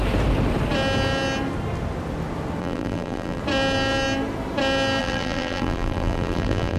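Boat horn sounding three short toots, each about a second long, over the steady noise of a storm at sea: wind, rain and waves with a low rumble near the start.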